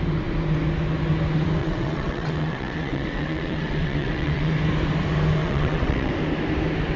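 Sydney Trains OSCAR H-set electric train moving along the platform and gathering speed: a steady low hum with a motor whine that rises slowly in pitch.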